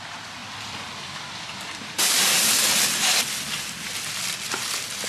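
Plastic grocery bags crinkling loudly for about a second as they are grabbed and lifted, then lighter rustling with a few small knocks.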